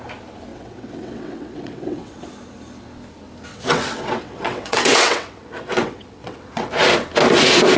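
A plastic gallon milk jug scraped and knocked as it is pulled out of a refrigerator door shelf, in a run of loud scraping rustles from about three and a half seconds in. A faint steady hum underlies the quieter first half.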